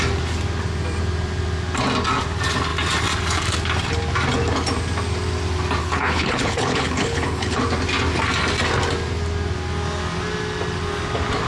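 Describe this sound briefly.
Takeuchi mini excavator's diesel engine running steadily. Over it come repeated metallic clanks, rattles and scraping from the tracks and bucket as the machine travels and works the dirt while backfilling a ditch.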